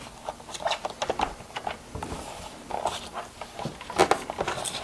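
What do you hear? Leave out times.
Sliding-blade paper trimmer cutting a small square of patterned paper diagonally.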